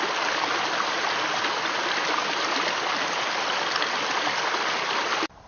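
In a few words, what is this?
stream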